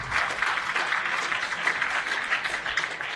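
Audience applauding, the clapping tapering off over about four seconds.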